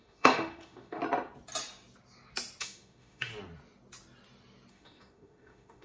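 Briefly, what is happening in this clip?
A plate and a stainless-steel bowl with a utensil in it set down on a table.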